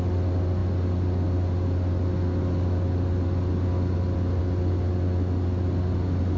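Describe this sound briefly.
Cessna 208 Grand Caravan's single PT6A turboprop engine and propeller droning steadily in flight, heard from inside the cabin. It is a loud, unchanging low hum with evenly spaced overtones over a wash of noise.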